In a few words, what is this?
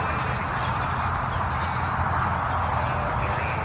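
outdoor ambience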